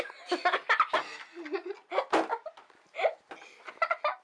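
Boys laughing and snickering in a run of short, uneven bursts, with a sharp smack about two seconds in.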